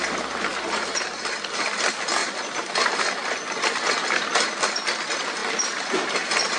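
Pedal-driven chain and homemade gearbox of a three-propeller bike-boat drive running, a dense, steady metallic rattling and clicking of chain over sprockets and meshing gears as the propellers spin in the air, with no water load.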